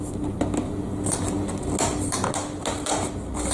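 Scattered light clicks and knocks of plastic and metal parts being handled and fitted together: the metal extension tube being pushed into the nozzle of a handheld vacuum cleaner. The vacuum's motor is not running.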